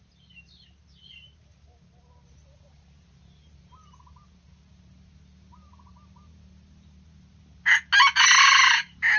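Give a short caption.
Red junglefowl rooster crowing.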